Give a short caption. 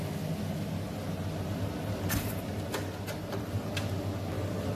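A steady low hum.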